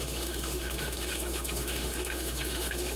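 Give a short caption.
Steady bubbling and trickling of a large aquarium's aeration and water circulation, with a steady low hum underneath and a few small drip-like clicks.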